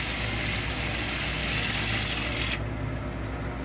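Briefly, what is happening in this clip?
Wood lathe running with a steady low hum while a tool scrapes the spinning pecan with a loud hiss.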